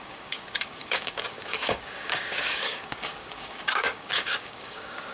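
A craft knife, metal ruler and pencil being handled on a sheet of thick grey card: scattered light clicks and taps, with a few brief scratching strokes.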